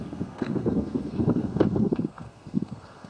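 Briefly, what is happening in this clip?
A foam-tipped window marker pressed and drawn across a car's rear glass, making irregular dull taps and rubbing as a letter is written, with a few sharper clicks.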